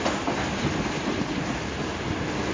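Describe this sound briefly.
Passenger train running at speed, heard from an open coach door: a steady rush of wheels on rail and air.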